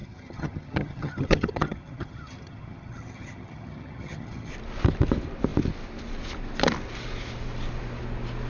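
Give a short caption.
Polyester fleece being cut with scissors and handled: scattered snips and rustles.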